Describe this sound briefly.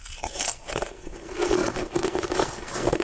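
Crushed ice being bitten and chewed.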